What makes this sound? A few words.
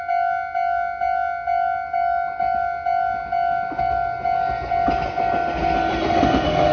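level crossing bell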